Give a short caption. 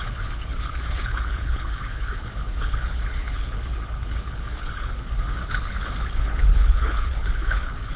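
Water swishing and splashing along the hull of the Marsh Duck, a small sailboat under way.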